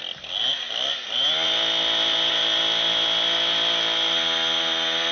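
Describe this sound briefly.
Two-stroke chainsaw revved in short blips.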